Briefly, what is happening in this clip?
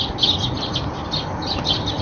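Outdoor bird sounds: a steady stream of rapid high-pitched chirps, with a few gull calls.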